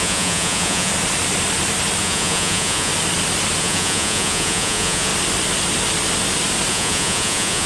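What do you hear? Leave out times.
Large vertical band sawmill running, its blade sawing lengthwise through a big trembesi (rain tree) log as the carriage feeds it, cutting a 10 cm thick slab. The noise is loud and steady.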